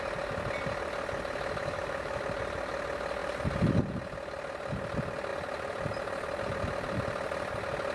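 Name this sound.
train horn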